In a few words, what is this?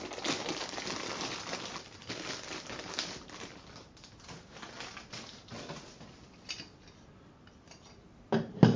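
plastic bag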